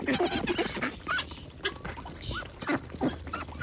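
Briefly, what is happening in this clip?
A flock of domestic ducks and geese quacking and honking.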